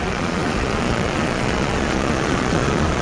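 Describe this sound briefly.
Floodwater rushing across a road in a steady wash, with trucks driving through it.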